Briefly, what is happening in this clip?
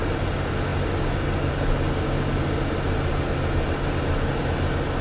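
Steady running sound of a BMW 633 CSi straight-six idling with its air conditioning on and the blower running, a low hum under a steady hiss, heard from inside the car.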